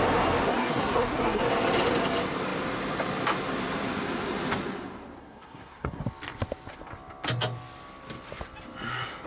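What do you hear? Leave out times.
Tractor engine running steadily.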